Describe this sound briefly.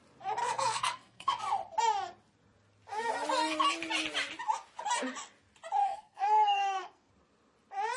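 A baby laughing in about five separate bouts, each a run of quick, high-pitched laughs, with short pauses between them.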